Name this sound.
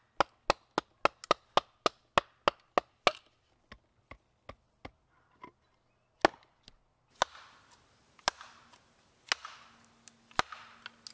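wood batoning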